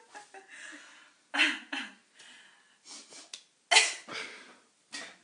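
Two women laughing in short, breathy bursts of stifled laughter, the loudest one about four seconds in.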